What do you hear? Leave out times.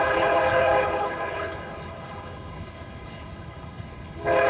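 Freight cars rolling past over the rails with a steady clatter and a few heavy thumps from the wheels. After an abrupt change, an approaching passenger train's horn sounds four blasts.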